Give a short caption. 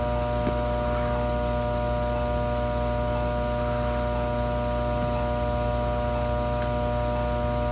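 Steady electrical hum of powered traffic-signal equipment, several steady tones at once.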